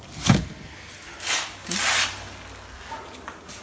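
A single sharp thump about half a second in, followed by two brief rustles.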